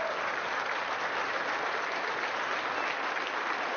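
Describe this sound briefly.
Congregation applauding without a break, with a few voices calling out over the clapping.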